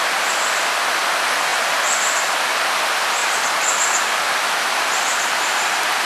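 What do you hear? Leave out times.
Steady rushing of a forest stream, an even hiss of water.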